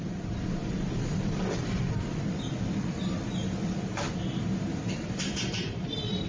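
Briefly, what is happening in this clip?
A steady low mechanical hum, like an engine running, with a few short clicks and knocks as raw chicken pieces are handled in a bowl of water.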